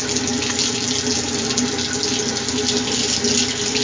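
Bathroom faucet running a thin, steady stream of water into the sink basin and drain.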